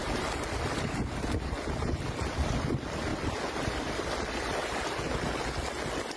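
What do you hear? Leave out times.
Heavy rainstorm: a steady rush of rain and wind, with gusts buffeting the phone's microphone in a low rumble.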